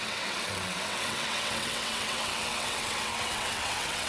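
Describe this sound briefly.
Turbocharged diesel engine of a John Deere pulling tractor running at full power while hauling the weight sled.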